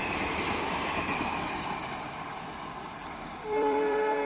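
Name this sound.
train horn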